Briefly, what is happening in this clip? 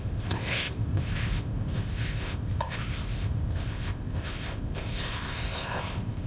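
Silicone spatula stirring and scraping butter and sugar in a glass bowl: faint repeated soft strokes, with a couple of light clinks against the glass.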